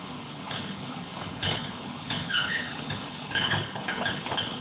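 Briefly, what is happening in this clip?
A utensil clinking and scraping in a frying pan as butter melts in it over a gas burner.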